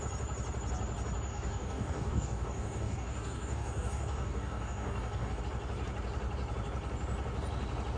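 A vehicle engine running steadily at low speed, a continuous low rumble with no breaks.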